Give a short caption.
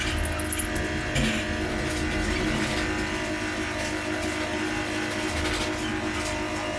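A spanner turns the threaded steel fixing studs of a wall-hung toilet into their wall plugs, giving a few faint metallic clicks over a steady low hum.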